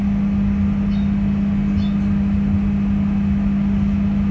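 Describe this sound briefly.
Steady low machine hum at one constant pitch.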